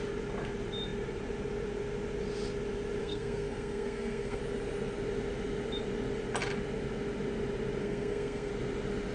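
Steady fan hum with an even air hiss from a hot air rework station blowing on a chip being soldered to a circuit board. Three faint short beeps come through, and a single click about two-thirds of the way in.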